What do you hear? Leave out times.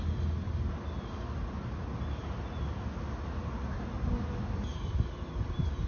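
Honeybees buzzing close by as they crawl out through a wire-mesh trap-out cone over their nest hole, under a low steady hum.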